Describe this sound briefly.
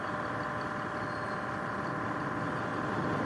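Road traffic with a vehicle engine running steadily.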